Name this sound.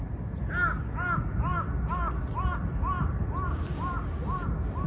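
bird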